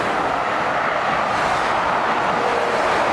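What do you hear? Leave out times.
Steady motorway traffic noise: the tyres and engines of lorries and cars running along the road, with no single vehicle standing out.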